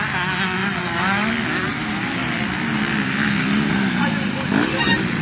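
Dirt bike engines revving up and down as motorcycles race around a dirt track, the pitch rising and falling through the corners.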